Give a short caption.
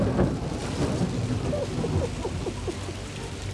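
Heavy rain mixed with hail pouring down on the street.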